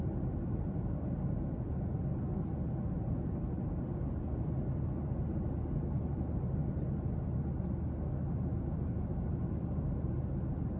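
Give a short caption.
Steady cabin drone of a Boeing 737-800 in flight: engine and airflow noise heard from an economy seat, mostly a low rumble.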